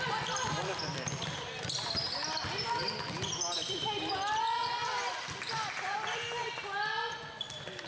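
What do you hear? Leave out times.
Basketball bouncing on a hardwood gym floor during live play, with voices calling out across the court, all echoing in a large hall.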